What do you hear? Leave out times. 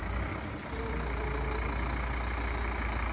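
Scania P230 truck's diesel engine idling steadily.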